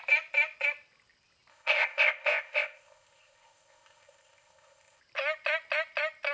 Green House Hostel, Puli Township - Frogs chirping
Frogs chirping, at the Hostel
Zoom H2n MS+XY
Puli Township, Nantou County, Taiwan, 28 April 2015